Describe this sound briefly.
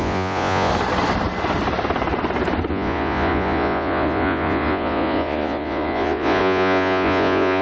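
Steady loud engine noise of firefighting aircraft working over a burning pine forest.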